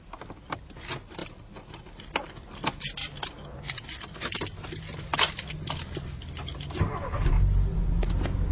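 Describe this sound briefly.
Car keys jangling amid a run of sharp clicks and knocks as a car is unlocked and opened.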